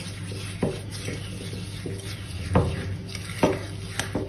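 Metal spoon stirring a thick pistachio-cream and tahini paste in a small ceramic bowl, knocking against the bowl's side about four times, over a low steady hum.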